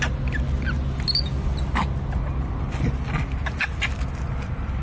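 Short high squeaks and chirps from animals, with several sharp clicks, over a steady low hum.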